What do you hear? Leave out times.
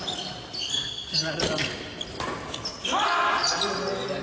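Badminton doubles rally: sharp racket strikes on the shuttlecock at irregular intervals, with high rising squeaks and players' voices calling out, echoing in a large indoor hall.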